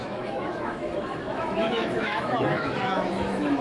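Background chatter: several people talking at once in a large indoor hall, no single voice clear.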